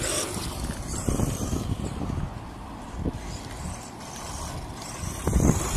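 A Subotech BG1518 Tornado 1/12-scale electric RC truck driving on asphalt: its motor whines, rising near the start and again near the end, over a steady low rumble. There is a loud bump about five and a half seconds in.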